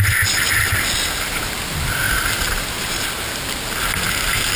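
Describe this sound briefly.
Skis hissing and swishing through deep powder snow in irregular pulses as the skier turns.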